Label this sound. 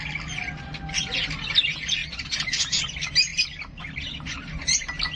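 bird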